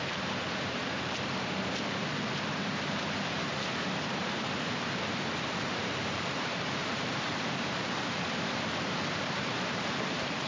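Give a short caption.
Steady, unbroken rush of fast-flowing mountain water.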